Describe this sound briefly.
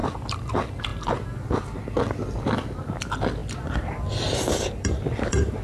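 Close-miked mouth sounds of a person eating chow mein noodles.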